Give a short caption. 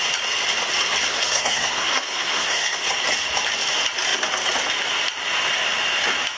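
Battery-powered gear-driven lifts of linked Tomica World toy playsets running together, carrying die-cast Tomica cars up the track: a steady whirring with dense, rapid plastic clicking.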